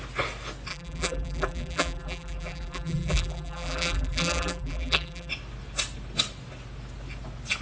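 Close-miked eating of soft cream cake: faint wet lip smacks and mouth clicks at irregular intervals, with a soft low thump about two and a half seconds in.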